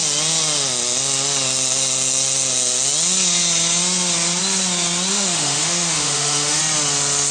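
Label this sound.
chainsaw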